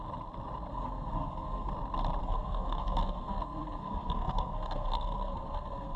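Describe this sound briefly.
Wind rushing over the microphone of a camera riding along with a group of road bicycles.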